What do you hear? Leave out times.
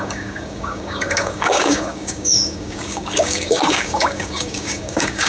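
Small hooked fish splashing at the water surface as it is reeled in on a float rod: several short, irregular splashes.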